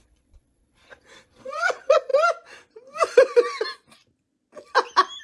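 A person laughing in high-pitched, short rising-and-falling bursts, two runs of them, then a brief burst about four and a half seconds in. A thin, high, steady whistle-like tone follows near the end.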